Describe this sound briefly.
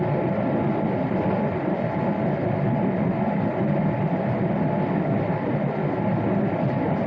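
Boeing 787-8's GEnx-1B turbofan engines running during the climb after takeoff, heard from inside the cabin as a steady rumble with a few faint steady tones in it.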